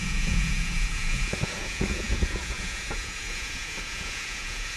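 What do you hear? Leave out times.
USATC S100 class 0-6-0 tank steam locomotive running slowly on the line.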